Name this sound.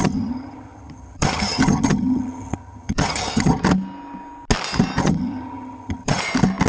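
shotgun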